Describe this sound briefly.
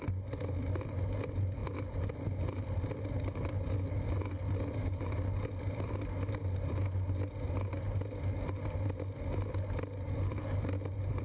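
Loud, steady rumble of wind and road vibration picked up by a camera mounted on a bicycle's seat post while the bike rolls along a paved road, with a constant low drone under it.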